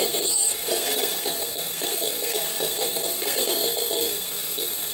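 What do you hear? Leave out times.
Tit nestlings shuffling in the nest cup inside a nest box: a constant scratchy rustle of nest material.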